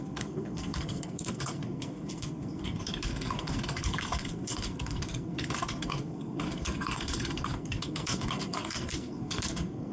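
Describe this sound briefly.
Typing on a computer keyboard: a steady run of quick, irregular keystrokes with brief pauses, as a text description is typed out.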